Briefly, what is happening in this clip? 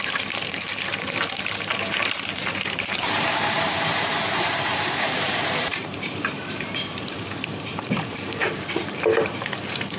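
Eggs frying in hot oil in a nonstick pan: a steady sizzle with scattered crackles and pops.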